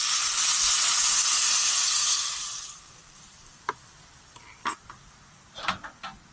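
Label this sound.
frying pan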